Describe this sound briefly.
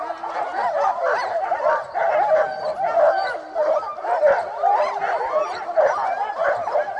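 A pack of sled dogs yelping and whining all at once: a dense, continuous chorus of many overlapping high calls that never lets up.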